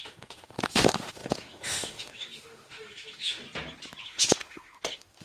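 Phone handling noise: rustling and sharp knocks as the phone is moved and gripped close to its microphone, with the loudest rustle about a second in and a sharp click about four seconds in.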